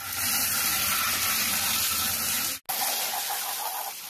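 A thin jet of water spraying onto a TV circuit board, a steady hiss of spray and splashing. It breaks off for a split second near three seconds in, then carries on.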